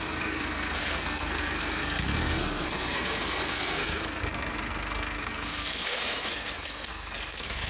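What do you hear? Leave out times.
Tractor diesel engines running while a front-end loader tips crushed stone into a steel tractor trolley.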